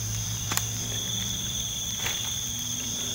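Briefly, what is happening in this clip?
Steady, high-pitched chorus of night insects.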